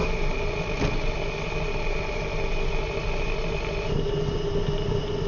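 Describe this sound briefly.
Wheel bearing heard through a mechanic's stethoscope pressed on the wheel hub while the wheel spins: a loud, steady hum with a high whine over it, the sound of a worn bearing.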